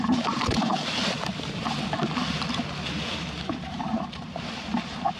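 Rustling and crackling of someone walking through dry fallen leaves and pushing through brush, with twigs and branches brushing past; the crackling is loudest in the first second.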